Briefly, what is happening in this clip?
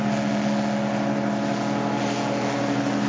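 Airboat's engine and caged propeller running at speed across water, the pitch shifting up and down with the throttle.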